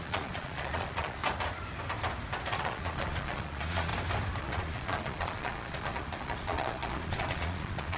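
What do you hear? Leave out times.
Rain dripping and pattering on corrugated metal roofs and wet concrete, a dense scatter of small ticks, with a bird calling.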